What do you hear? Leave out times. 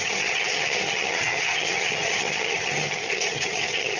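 Audience applauding.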